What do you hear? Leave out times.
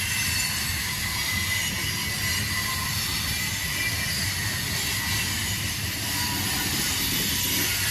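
Freight train rolling past: a steady rumble with wheel-on-rail noise.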